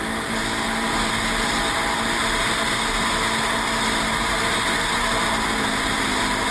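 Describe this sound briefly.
Can-Am Renegade 800 XXC ATV's V-twin engine running under way, its pitch rising and falling a little with the throttle, under a steady rushing noise.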